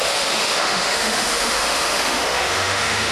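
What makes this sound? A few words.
bus engine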